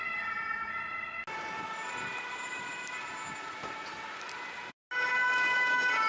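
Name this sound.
siren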